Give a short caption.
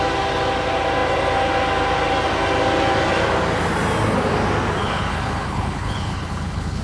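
Air horn of a CSX GE ES44AC diesel locomotive sounding two long chords over the rumble of the approaching train.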